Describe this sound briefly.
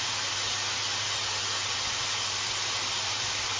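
Electric drill run in two short bursts that fade away.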